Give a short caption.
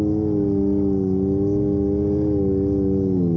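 Can-Am Maverick side-by-side's engine running under load on the move.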